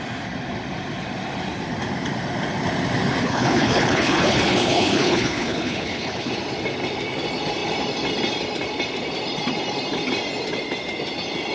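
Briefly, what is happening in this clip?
A container freight train hauled by a blue JR Freight EF510 electric locomotive runs past at speed.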